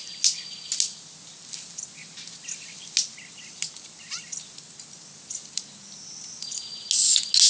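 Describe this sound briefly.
Split firewood crackling as it burns.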